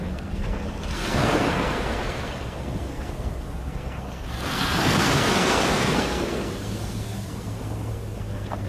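Small waves washing up onto a sandy beach, swelling twice, the louder wash about halfway through.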